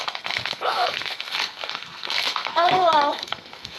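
White paper wrapping crumpling and tearing as it is pulled by hand off a toy ball, in many quick crinkles. A short voice sound comes about a second in and a longer one near three seconds.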